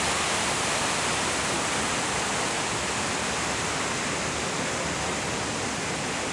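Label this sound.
waterfall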